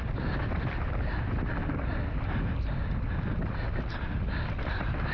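Wind buffeting the microphone of a mountain bike's on-board camera during a fast downhill run, over the steady rumble of knobby tyres on a dirt trail. Small clicks and rattles come from the bike over the rough ground.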